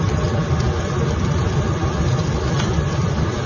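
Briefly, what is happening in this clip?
Chicken wings grilling in a wire basket over an open gas flame.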